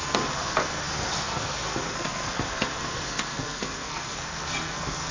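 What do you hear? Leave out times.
Pork chop steaks sizzling in oil on a flat-top griddle, with scattered sharp clicks and scrapes of a metal cleaver blade on the griddle as the meat is pressed and turned. A low steady hum runs underneath.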